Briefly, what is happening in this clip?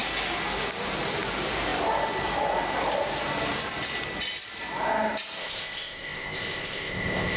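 Steel sheep-yard panels clinking and knocking as sheep are pushed against them and up into a race, over a steady noisy hall background.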